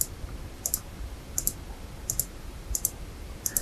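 Computer mouse clicking: six pairs of quick, sharp clicks, about one pair every 0.7 seconds, as an on-screen switch is toggled on and off.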